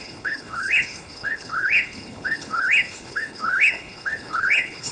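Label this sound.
whip-poor-will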